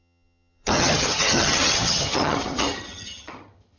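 A sudden loud crash about a second in, with pieces clattering and scattering as it dies away over about three seconds.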